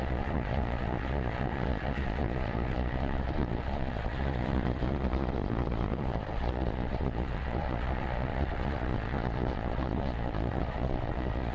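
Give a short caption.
Steady rush of wind over the microphone of a camera carried on a bicycle moving at race speed, with road and tyre noise underneath.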